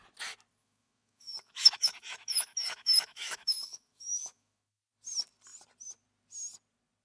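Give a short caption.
Dog whimpering and crying: clusters of short, high-pitched squeaks, each dipping slightly in pitch, broken by pauses and by short breathy sounds.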